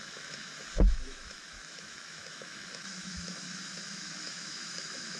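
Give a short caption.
Underwater sound picked up by a submerged camera: a steady hiss with scattered clicks and knocks.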